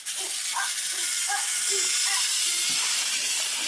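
Battery-powered Thomas & Friends toy engine running steadily as it pulls its wagons around a plastic track: a steady high-pitched whir from its small electric motor.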